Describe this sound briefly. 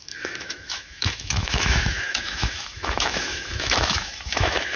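Loose rocks and gravel shifting, scraping and crunching as a gloved hand picks through rubble and brush for rock samples.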